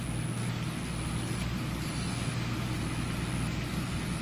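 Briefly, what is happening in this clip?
Steady low engine drone, like a vehicle or motor running nearby.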